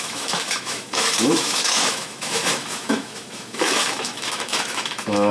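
Plastic packaging crinkling and rustling as parts are handled and unwrapped, with scattered clicks and one sharp click about one and a half seconds in. A short hummed vocal sound near the end.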